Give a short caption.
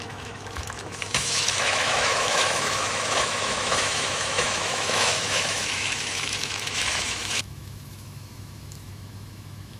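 Sambal and petai beans sizzling as they fry in a pot.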